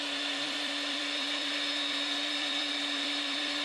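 Powerbor PB100E FRV magnetic drill's 1700 W motor running at a steady speed with no load, its annular cutter spinning free: a steady, high motor whine.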